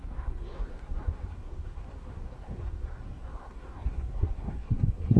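Wind rumbling on the microphone, with faint, indistinct voices in the background; the wind buffeting grows louder about four seconds in.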